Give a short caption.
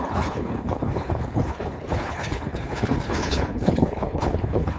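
Vehicle engine and road rumble from a vehicle driving alongside the race, with indistinct voices over it and louder swells now and then.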